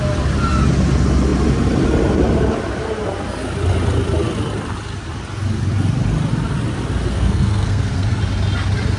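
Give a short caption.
Motorbike engine running steadily at low speed, heard from on the bike, over the noise of surrounding car traffic.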